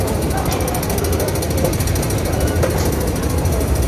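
Escalator machinery running, a steady low mechanical rumble with a light rattle.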